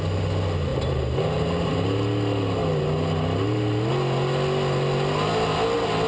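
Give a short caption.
In-car sound of a dirt-track race car's engine running hard at racing speed.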